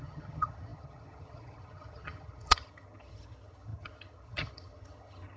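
A phone being handled and tapped: scattered sharp clicks and soft thumps, the sharpest about two and a half seconds in. A low background rumble fades out about one and a half seconds in.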